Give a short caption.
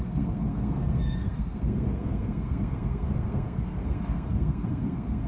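Small diesel shunting locomotive rolling slowly along the track with a steady low engine rumble.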